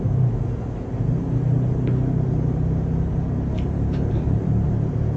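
Low, steady background rumble and hum, with a few faint clicks in the middle, in a pause between recited verses.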